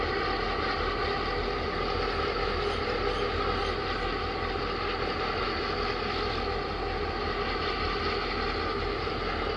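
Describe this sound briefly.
Steady mechanical drone from a large container ship's engines and onboard machinery, with many steady hum tones layered over a low rumble.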